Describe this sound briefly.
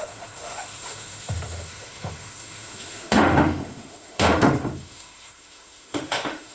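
Water running in the background, broken by several sharp knocks.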